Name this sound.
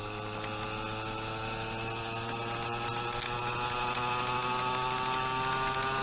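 pocket bike engine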